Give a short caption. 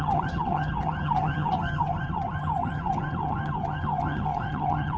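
Ambulance siren on a fast yelp.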